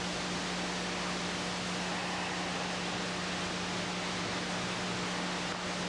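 Steady hiss with a constant low hum and nothing else: the noise floor of an old videotape recording.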